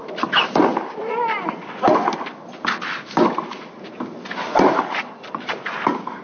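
Tennis rally: rackets striking the ball back and forth, about five sharp hits roughly every second and a quarter, with players' grunts on the first strokes.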